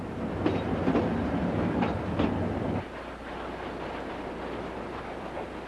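Durango & Silverton narrow-gauge passenger train rolling along the track, with a few clicks over the steady rumble. About halfway through, the sound drops abruptly to a quieter, even rumble.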